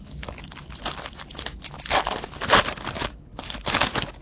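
Foil wrapper of a 2011 Bowman Chrome baseball card pack crinkling and tearing as it is opened by hand, in a run of crackly rustles with a short pause about three and a half seconds in.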